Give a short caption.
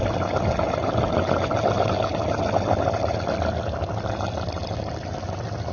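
Chicken curry simmering and bubbling in the pot: a steady noise of fine crackles.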